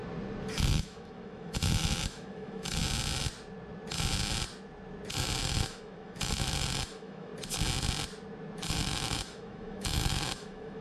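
MIG (wire-feed, gas-shielded) welding arc crackling in short stitch-weld pulses on 3 mm steel: about ten bursts, one roughly every second, starting about half a second in. The welder's wire feed has just been turned down and its voltage raised to get a softer arc sound.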